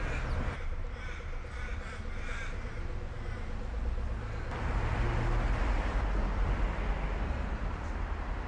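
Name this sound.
crow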